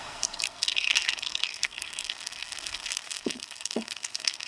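A drop of takoyaki batter sizzling and crackling in the hot oil of a takoyaki pan, starting about half a second in and strongest soon after. The lively bubbling is the sign that the pan is hot enough to start cooking.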